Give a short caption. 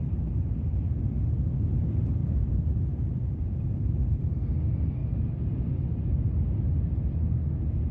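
Steady low rumble of a Tokaido Shinkansen bullet train running at speed, heard from inside the passenger car.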